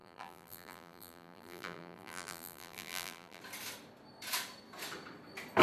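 A string of soft clicks and rustles of items being handled on a kitchen counter, with one much louder knock near the end.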